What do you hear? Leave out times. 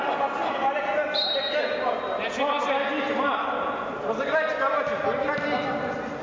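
Players' voices shouting and calling over one another in a large indoor sports hall, with thuds of a football being kicked on the turf.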